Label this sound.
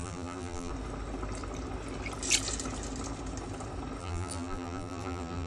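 pouring milk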